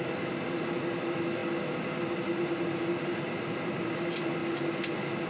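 Steady cabin noise inside a taxiing Boeing 747: the idling jet engines' hum with a steady droning tone under the hiss of cabin air. A few faint clicks come about four to five seconds in.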